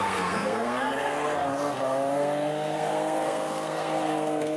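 BMW E36 rally car's engine dipping in pitch about half a second in, then revving up and held at high, steady revs as the car slides sideways through a hairpin with its rear tyres spinning and squealing.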